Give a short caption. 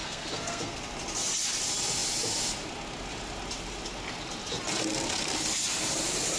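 Electric stainless-steel pineapple crusher running steadily, its screw auger drawing in and crushing pineapple pieces. A few short louder clatters stand out.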